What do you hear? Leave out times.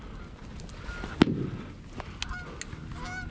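Canada geese honking.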